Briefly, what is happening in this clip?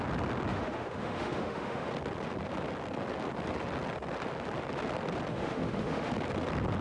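Motorcycle riding along, heard from on the bike: a steady, dense rush of wind buffeting the microphone over the running engine and road noise.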